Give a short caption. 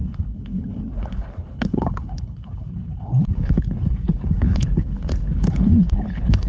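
Underwater sound picked up by a submerged camera: a steady, muffled low rumble of moving water, with scattered sharp clicks and crackles.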